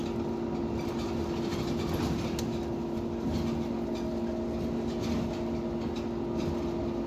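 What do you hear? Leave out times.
Irisbus Citelis 18 articulated city bus with its Iveco Cursor 8 natural-gas engine idling at a standstill.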